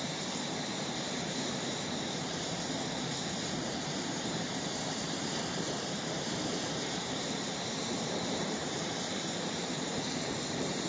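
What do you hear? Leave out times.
F/A-18 Hornet jet fighters taxiing, their twin General Electric F404 turbofans running steadily: a continuous jet rumble with a thin, steady high whine over it.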